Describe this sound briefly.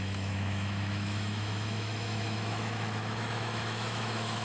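New Holland T7050 tractor's six-cylinder diesel engine running steadily under load as it pulls a Horsch Pronto DC4 seed drill through tilled soil, mixed with the rumble and clatter of the drill working the ground.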